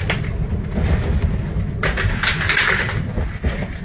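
A dog scrambling across the floor and onto a bed, its paws thudding and scrabbling and the bedding rustling, with a louder flurry of rustling in the middle. Heard through a home security camera's microphone over a steady low hum.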